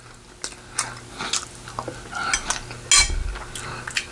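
Close-miked eating sounds: chewing, with small clicks of cutlery against a plate or dish, and one sharper clink with a low thud about three seconds in.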